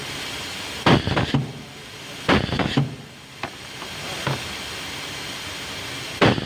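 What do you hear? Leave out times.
Pneumatic cable insulation stripping machine cycling.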